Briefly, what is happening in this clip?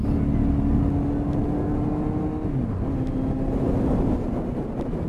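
Sport motorcycle engine idling steadily.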